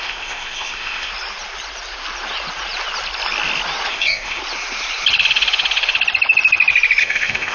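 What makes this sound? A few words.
animal call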